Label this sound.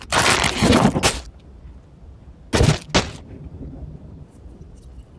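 cardboard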